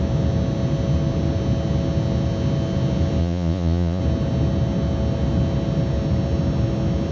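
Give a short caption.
Cabin noise of an Embraer E175 in its climb after takeoff: a steady low rush of air and engine noise from its GE CF34 turbofans, with a few steady humming tones held throughout.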